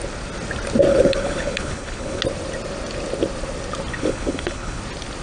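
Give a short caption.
Underwater sound picked up by a camera beneath the surface.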